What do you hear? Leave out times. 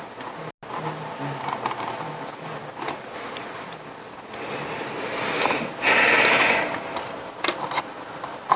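A budgie's beak pecking and chewing at a plastic Logitech computer mouse: irregular light clicks and taps.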